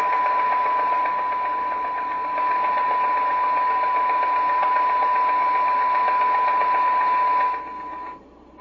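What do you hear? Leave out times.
Steady test tone from a signal generator, heard through a Tram D-80 CB radio's speaker over a hiss. The received signal is weak, set near the radio's sensitivity limit for a SINAD receive alignment.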